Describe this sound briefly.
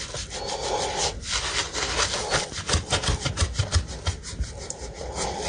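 Light scrubbing of a furnace flame sensor's metal rod with a green Scotch-Brite scrub pad, cleaning off white deposits: faint scratchy rubbing.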